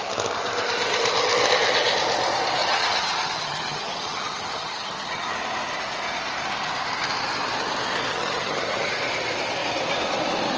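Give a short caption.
HO-scale Märklin model train running on its track: a steady mechanical whir and rattle of the small motor and wheels on the rails.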